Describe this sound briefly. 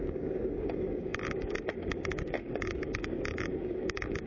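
Steady loud wind and road rush heard through a GoPro Hero 3+ camera housing while riding a road bicycle at race pace.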